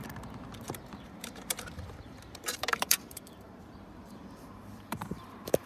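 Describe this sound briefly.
Irregular metallic clicks, taps and scrapes of a nut driver turning a bolt in a car's dashboard frame.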